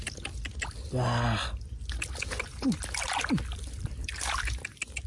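Shallow water splashing and sloshing in a flooded field during hand fishing, with scattered small clicks and a few short voice sounds, two of them falling in pitch.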